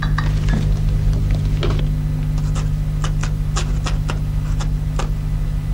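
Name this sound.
quill pen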